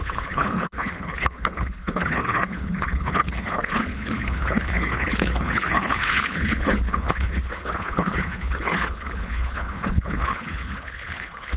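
Water splashing and rushing past a stand-up paddleboard as it is paddled through choppy water, with wind buffeting the microphone of the camera mounted on the board. A few sharp clicks stand out about one to two seconds in.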